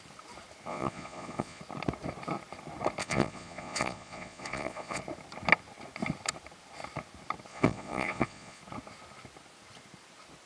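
Footsteps walking over fallen leaves and broken branches: irregular crunches and knocks about one or two a second that die down near the end.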